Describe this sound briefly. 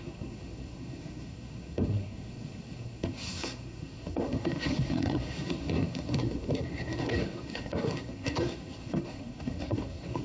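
Cardboard figure box and clear plastic blister tray handled by hand: scattered taps, scrapes and plastic crinkles.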